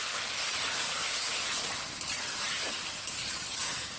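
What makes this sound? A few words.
frying chicken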